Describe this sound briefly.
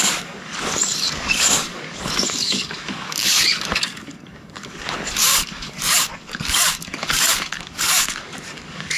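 Fly line being stripped in by hand through the rod guides.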